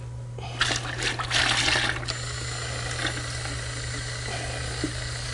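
Liquid polyaspartic coating being poured into a plastic mixing bucket: a soft pouring and trickling sound, loudest about half a second in and again near the end.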